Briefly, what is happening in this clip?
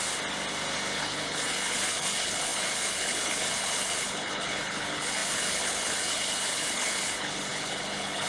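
A few light clicks and taps as a spark plug is handled.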